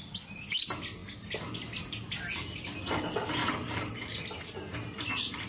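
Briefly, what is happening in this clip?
Caged Fischer's lovebird chirping in a long, rapid run of high chirps.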